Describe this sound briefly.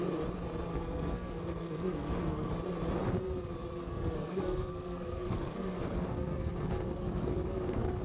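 Quadcopter drone's motors and propellers whining steadily in flight, heard up close, the pitch wavering slightly as the motors adjust. A rough low rumble runs underneath.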